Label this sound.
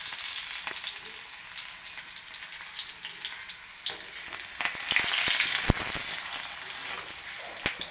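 frying oil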